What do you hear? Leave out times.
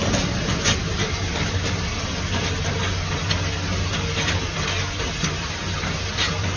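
Small hand rake scraping and clicking against a metal drain grate as leaves and debris are dragged out, over a steady low engine hum.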